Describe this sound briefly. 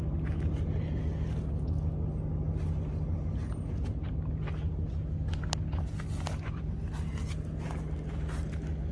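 A steady low hum that starts suddenly and holds at an even pitch, with footsteps and light scuffs on dry grass.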